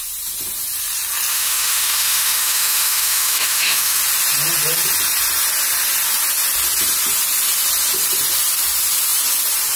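Chopped tomatoes and green chilies sizzling as they hit hot mustard oil with carrots in a pan. The steady sizzle swells about one and a half seconds in and holds, with a wooden spatula stirring the vegetables near the end.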